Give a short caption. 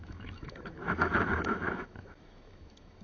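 Underwater sound heard through a camera housing.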